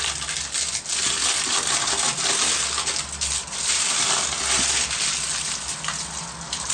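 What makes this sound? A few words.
aluminium foil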